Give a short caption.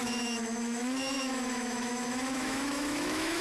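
Walkera Runner 250 racing quadcopter's four brushless motors whining in flight.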